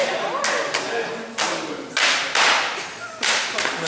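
Jiu-jitsu belts lashing a bare back in a promotion gauntlet: a string of sharp smacks, several in four seconds at uneven intervals, with voices of the people lining the walk.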